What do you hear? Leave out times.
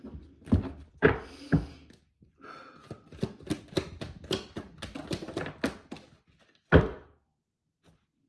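A deck of tarot cards being shuffled by hand.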